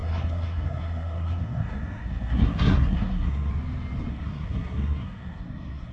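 Garbage truck engine running with a strong steady low hum and a whine that slowly rises and falls in pitch, with a loud clank about two and a half seconds in. The sound fades away near the end.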